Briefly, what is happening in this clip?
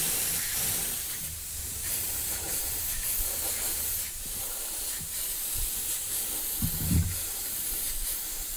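Gravity-feed airbrush spraying paint.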